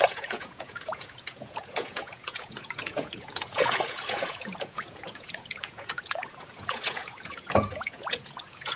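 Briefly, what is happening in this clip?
Many farmed fish splashing and thrashing at the water surface in a continuous, irregular patter of splashes and slaps.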